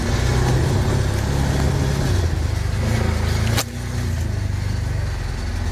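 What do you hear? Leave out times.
Kawasaki Teryx side-by-side driving through snow, heard from inside the cab, its engine running with the pitch rising and falling as the throttle changes.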